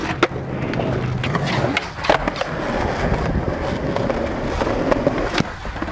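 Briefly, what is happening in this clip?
Skateboard wheels rolling on asphalt and concrete, broken several times by sharp clacks of the board popping and landing during flatground tricks.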